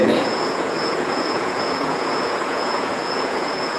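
A cricket trilling steadily in the background, a faint, thin, high-pitched chirping.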